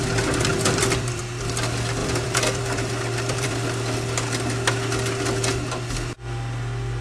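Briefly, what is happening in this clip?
Heavy machinery running with a steady engine hum as a wheel loader sets a scrap car onto the bed of a car crusher.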